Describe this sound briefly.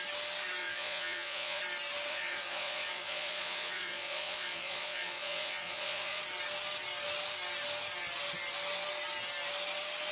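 Electric angle grinder running steadily and grinding wood: a constant high motor whine over the hiss of the disc working the wood surface.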